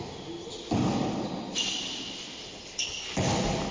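Volleyball being struck by hands during a rally: four sharp smacks, echoing under a large metal roof.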